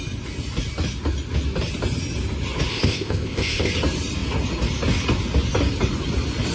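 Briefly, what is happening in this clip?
Freight train of open gondola wagons rolling past.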